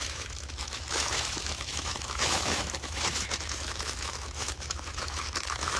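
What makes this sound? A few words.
plastic wrap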